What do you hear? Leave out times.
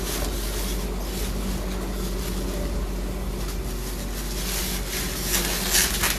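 Plastic packaging and bubble wrap crinkling as they are handled and cut with scissors.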